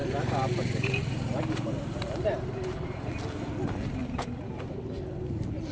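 A steady low engine hum from road traffic, with voices talking indistinctly over it.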